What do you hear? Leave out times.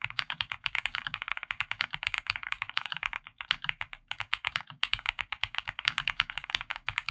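Continuous fast typing on a custom mechanical keyboard with Gateron Ink Black v2 linear switches, lubed with Krytox 205g0, in a polycarbonate plate with PBT keycaps: a dense stream of keystrokes.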